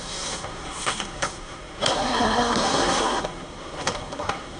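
HP Smart Tank 515 inkjet printer's mechanism: a sharp click about two seconds in, then the mechanism running for about a second and a half, with lighter clicks before and after.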